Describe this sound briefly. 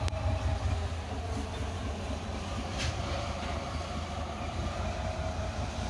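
TGM4B diesel-hydraulic shunting locomotive with its engine running in a deep, pulsing rumble while it hauls a string of hopper wagons past.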